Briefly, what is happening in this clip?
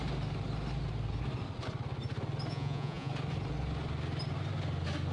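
Mitsubishi Fuso 220 PS self-loader truck's diesel engine running steadily under way on a dirt road.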